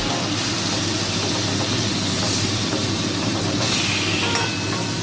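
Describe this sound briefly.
Marinated hilsa steaks frying in hot mustard oil in a kadai: a steady sizzle.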